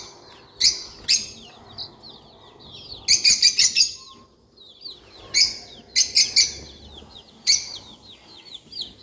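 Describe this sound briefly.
Bird calls.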